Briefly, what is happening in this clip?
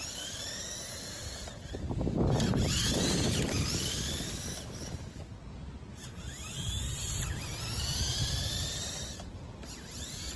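LEGO Technic RC car's electric motors and plastic gear train whining as it drives, the whine sweeping up and down in pitch again and again as its speed changes.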